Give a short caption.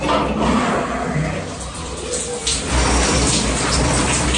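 Shower water running.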